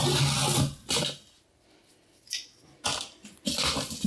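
Scissors slicing along the packing tape on a cardboard box, a steady scrape for about a second ending in a click. After a short quiet, cardboard flaps are pulled open with clicks, scraping and crinkling.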